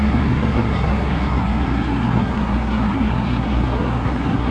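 Titanium gyroplane's piston engine running steadily at low power as the gyro taxis on grass, an even low drone.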